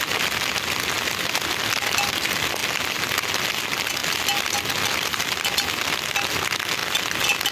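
Steady rain falling, an even hiss of many drops.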